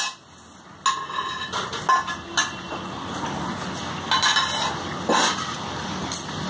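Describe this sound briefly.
Kitchen utensils clinking and knocking as fried cauliflower-stalk fingers are served from the frying pan into a small steel bowl on a steel tray: a string of separate sharp clinks.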